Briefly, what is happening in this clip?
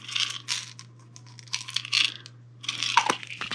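Plastic pill bottles being handled: tablets rattling and caps clicking in short bursts.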